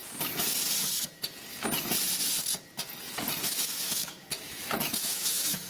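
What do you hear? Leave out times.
Triangle tea bag packing machine running.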